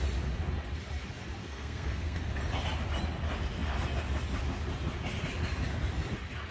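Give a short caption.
Covered hopper cars of a freight train rolling past.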